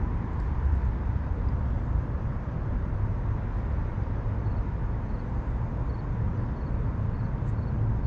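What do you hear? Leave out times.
Steady low rumble of outdoor city ambience, with distant road traffic most likely, holding an even level with no distinct events.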